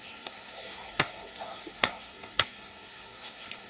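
A basketball dribbled on a paved walkway: three sharp bounces starting about a second in, each a little over half a second apart.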